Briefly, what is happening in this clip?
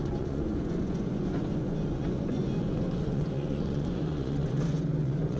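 Bobsled roller coaster train on its chain lift, a steady mechanical hum and rattle as it climbs.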